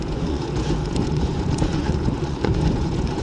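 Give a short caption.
Steady wind rush on the microphone of a road bike's mounted camera at cycling speed, with tyre noise on a concrete road and a few light clicks.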